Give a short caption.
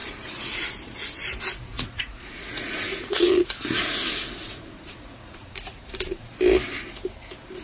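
Self-adhesive plastic film being cut off its roll: a faint crackle and rustle of the film.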